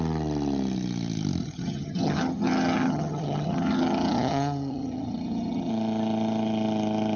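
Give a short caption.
Off-road 4x4 engine revving hard under load, as on a steep climb out of water.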